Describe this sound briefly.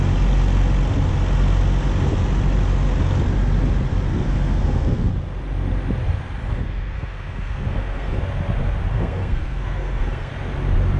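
Steady low hum of idling vehicle engines mixed with wind rumbling on the microphone, with brief lulls now and then.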